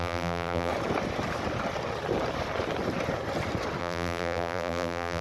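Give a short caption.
Tractor engine running steadily under load while pulling a two-furrow mounted plough through stubble, with wind on the microphone. A few sharp knocks cut through.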